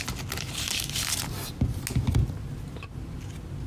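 Clear plastic card sleeves and a plastic team bag crinkling as trading cards are handled, with a few light clicks and a soft thump about two seconds in.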